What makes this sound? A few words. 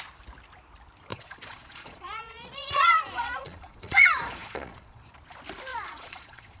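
splashing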